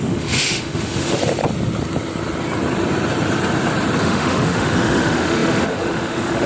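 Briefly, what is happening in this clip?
Motorcycle riding along a dirt road: the engine runs steadily under a dense rush of wind and road noise on the microphone.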